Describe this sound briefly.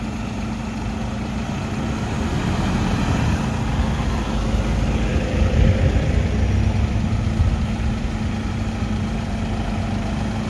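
Safari jeep and pickup engines idling with a steady low hum.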